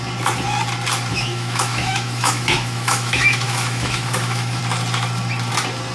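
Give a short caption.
Horizontal auger juicer's motor humming steadily as carrots are pushed into it with a plunger, the auger crushing them with irregular cracks and crunches.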